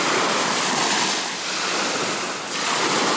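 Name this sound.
ocean waves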